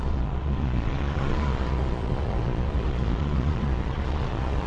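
Motorbike ride heard through an action camera's microphone: a steady rush of wind on the mic and road noise, with the bike's engine running evenly underneath.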